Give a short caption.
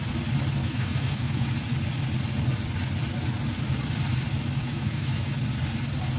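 Ground spice paste sizzling steadily as it is sautéed in oil in a nonstick frying pan, being cooked down until fragrant. A silicone spatula stirs and scrapes through it, over a steady low hum.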